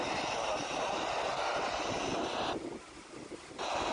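Hiss of an FM amateur-radio transmission from an Icom IC-E91 handheld's speaker. It cuts off sharply a little under three seconds in and snaps back on briefly near the end, as the distant station keys on and off. Wind rumbles on the microphone underneath.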